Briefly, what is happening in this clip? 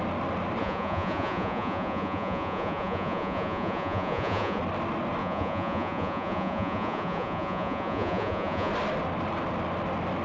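Lishide crawler excavator's diesel engine running loud and steady under load as its hydraulic ripper tooth tears at a rock face.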